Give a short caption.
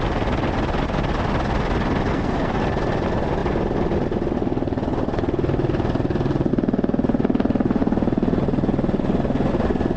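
Helicopter in flight: loud, steady rotor and engine noise heard from inside the cabin with the side door open, with a thin high whine holding steady over it.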